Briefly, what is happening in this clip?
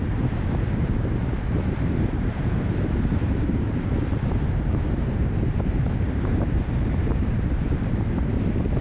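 Steady low rumble of a car on the move: road and engine noise.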